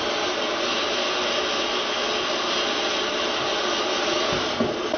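Steady hiss of static, a little brighter from about half a second in until near the end, with a faint knock near the end.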